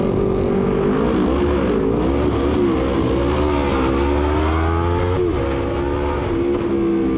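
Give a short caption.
Motorcycle engine running while riding, its pitch rising and falling several times as the throttle is opened and eased, over a steady rush of wind and road noise.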